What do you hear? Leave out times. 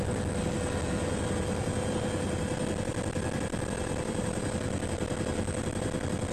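Bell 212 helicopter in flight, heard from inside the cockpit: the twin-turbine engines and rotor make a steady, loud drone, with several steady high-pitched whines on top.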